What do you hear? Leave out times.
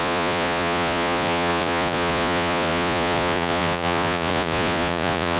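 Small forest waterfalls and cascades pouring over rocks.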